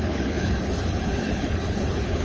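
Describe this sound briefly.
Union Pacific mixed freight train's cars rolling past at close range: a steady loud rumble with the wheels clicking and rattling over the rails.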